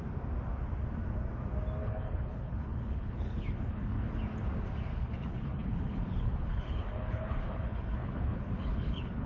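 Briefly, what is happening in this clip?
Outdoor ambience: a steady low rumble.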